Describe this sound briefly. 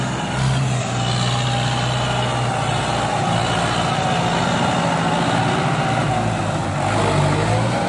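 Kubota M9540 tractor's diesel engine working through mud with a rotary tiller attached, its low hum rising and falling in pitch in places.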